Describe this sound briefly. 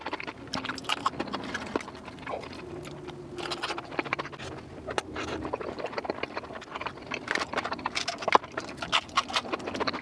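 Close-miked ASMR eating sounds played at double speed: chewing and smacking of fried food such as onion rings, a chicken tender and cheese-covered fries, heard as a rapid, continuous run of small wet clicks and crackles.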